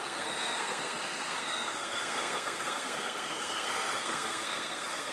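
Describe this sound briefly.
Jet engine noise in flight, steady.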